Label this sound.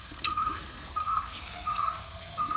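bird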